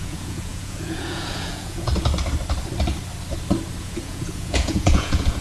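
Computer keyboard typing: irregular single keystrokes, mostly in the second half, over a steady low electrical hum.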